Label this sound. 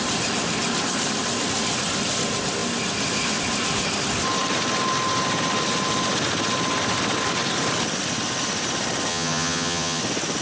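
tiltrotor aircraft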